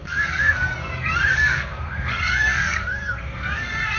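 Many birds calling at once, a dense chorus of overlapping rising-and-falling calls that starts abruptly about a third of a second in.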